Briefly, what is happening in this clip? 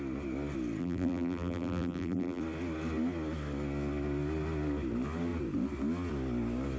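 Enduro dirt bike engine under hard load on a steep uphill trail, its revs rising and falling constantly.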